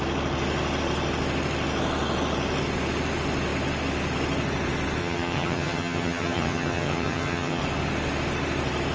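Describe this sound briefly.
Case CS 150 tractor's diesel engine running steadily at working speed, heard from inside the cab.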